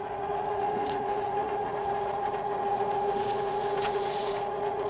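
Electric ice cream maker's motor running with a steady hum while chopped nuts are poured in through the lid, with light rattling as they slide in.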